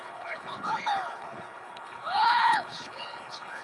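Shouting voices across an open sports field: a couple of faint short calls, then one louder drawn-out shout about halfway through, over steady outdoor background noise.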